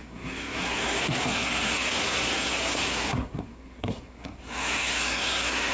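Clear plastic tub scraping as it slides in a reptile rack, a steady rushing scrape in two long stretches, with a few sharp plastic knocks in between.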